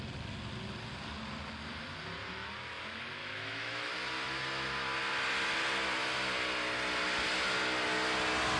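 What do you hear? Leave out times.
Multi-engine modified pulling tractors at full throttle pulling the sled. The engines rev up with a rising note and hold high.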